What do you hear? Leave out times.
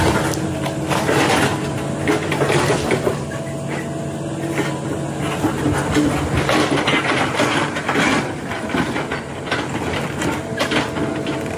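Hitachi hydraulic crawler excavator's diesel engine running steadily under working load, with repeated sharp cracks and knocks as branches snap and the bucket shoves timber and brush.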